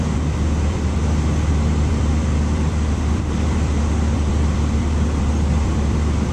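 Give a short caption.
Cessna 152's four-cylinder Lycoming engine and propeller running steadily in flight: a constant low drone with an even rushing noise, heard inside the small cabin.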